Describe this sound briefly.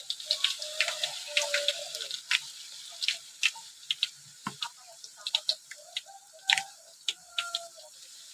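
Peanut rempeyek batter frying in hot oil in a wok: a faint sizzle with many irregular small pops and crackles.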